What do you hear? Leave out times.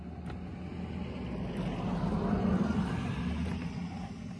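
A car passing on the road.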